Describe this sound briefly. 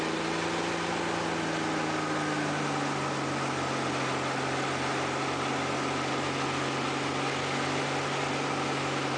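A small bush plane's piston engine and propeller droning steadily from inside the cockpit on approach.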